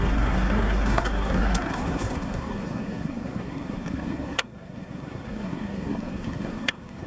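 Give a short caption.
Car engine idling steadily.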